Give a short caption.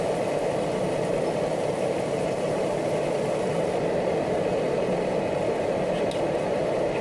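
Steady whirring drone with faint clicks and sizzles from a wok of tomato sauce and egg cooking over a gas burner.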